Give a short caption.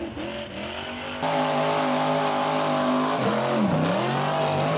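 Rock bouncer race buggy engine revving hard over and over, its pitch sweeping up and dropping back repeatedly.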